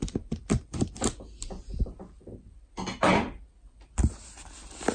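A knife cutting open a cardboard box: a run of small clicks and taps as the blade works at the box, a short scraping slice about three seconds in, then more clicking after a brief pause.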